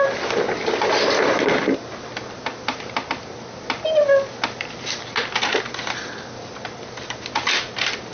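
Paper pages crinkling and tearing in quick, irregular rustles as they are grabbed and waved about. There are two brief baby vocal sounds, one at the start and one about three and a half seconds in.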